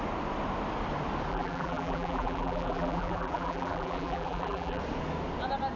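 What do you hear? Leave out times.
Steady road traffic noise from a busy city street: cars and vans passing in a continuous even wash with no single loud event.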